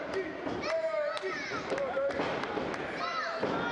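Voices shouting and calling in a hall during a wrestling match, cut by several sharp slaps and thuds.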